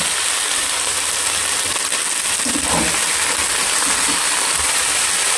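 Kale, spinach, bell peppers and broccoli sizzling in oil in a hot pan, with a utensil tossing the greens. A few clacks of the utensil against the pan come between about two and three and a half seconds in.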